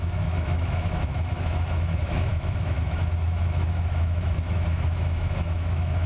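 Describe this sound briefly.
Kitfox light aircraft's engine and propeller droning steadily in flight, with rushing wind over the outside-mounted camera.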